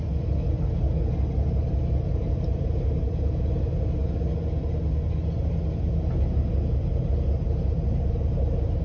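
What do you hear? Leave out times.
Chevrolet C10 pickup's engine running steadily, heard close up over the open engine bay with the hood off.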